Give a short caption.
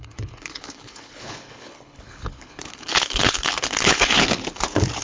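Foil trading-card packs being opened by hand, the wrappers crinkling and crackling in quick, irregular bursts.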